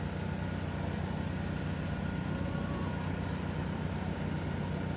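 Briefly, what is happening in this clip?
Steady flight-deck noise aboard an aircraft carrier, a constant machinery hum with a faint high whine.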